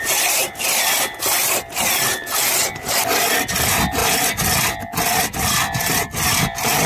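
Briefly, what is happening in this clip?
Six-foot two-man crosscut saw cutting through a log, the teeth cutting in both directions in a fast, even rhythm of rasping strokes, with a faint ringing note from the blade.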